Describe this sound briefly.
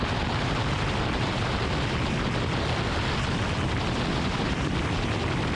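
Heavy wind noise buffeting the microphone of an electric motorcycle ridden at highway speed: a loud, steady whoosh with a deep low rumble.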